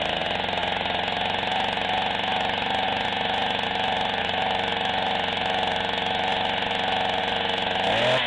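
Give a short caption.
McCulloch FR4618 two-stroke chainsaw running with the chain in free air.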